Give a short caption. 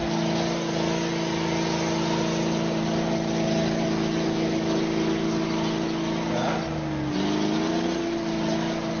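Engine of a cab-over army truck on oversized tractor tyres, running under load through deep snow with a steady drone.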